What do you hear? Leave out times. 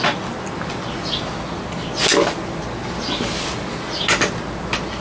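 Bamboo laptop bed tray being handled: its wooden parts knock and click together in scattered light taps.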